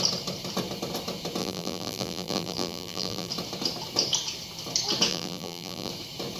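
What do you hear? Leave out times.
Pot of eggs boiling on the stove: water bubbling steadily with many small irregular clicks and ticks.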